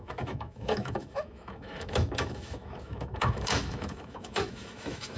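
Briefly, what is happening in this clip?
Hands pushing the Sony projector's plastic housing and the ceiling mount's metal side brackets back into place: an irregular string of sharp clicks and knocks.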